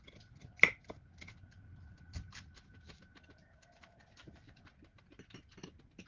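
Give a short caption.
Eating at close range: chewing of fried noodles and salad.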